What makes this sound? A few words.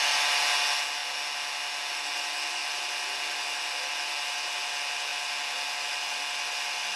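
milling machine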